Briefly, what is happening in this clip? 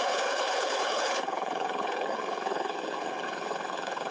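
V-22 Osprey tiltrotor flying, its rotor and engine noise coming thin and bassless through a computer's speakers.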